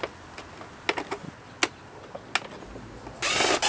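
Sharp plastic clicks and taps as the parts of a car's heater box are handled and taken apart. About three and a half seconds in, a louder continuous rasp begins.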